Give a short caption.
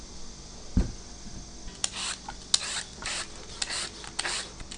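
Kitchen food preparation.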